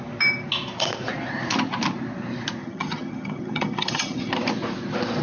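A run of irregular sharp clicks and taps at a programmable wall thermostat, over the steady low hum of central air conditioning running.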